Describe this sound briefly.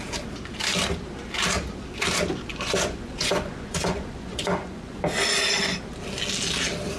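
Chef's knife cutting large green onions on an end-grain wooden cutting board: sharp knocks of the blade on the wood.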